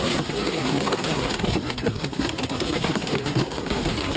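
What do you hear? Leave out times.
Heavy storm rain hitting the roof and windshield of a minivan, heard from inside the cabin.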